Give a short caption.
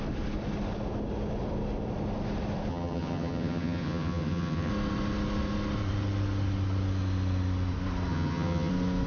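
2022 Yamaha XSR900's 890 cc inline-three engine with stock exhaust, running at steady road speed.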